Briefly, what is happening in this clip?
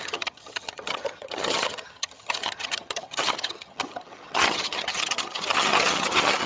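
Empty plastic water bottles crackling and clattering as two Belgian Malinois puppies scramble over them, tugging at a rag.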